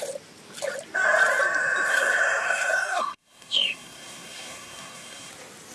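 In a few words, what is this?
rooster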